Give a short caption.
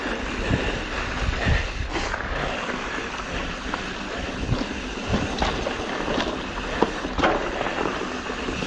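Mountain bike riding an off-road trail.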